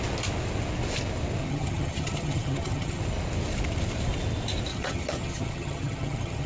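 Metal palette knife working the cream on a cake turntable: a few faint ticks, then two sharp clicks close together about five seconds in, over a low steady hum.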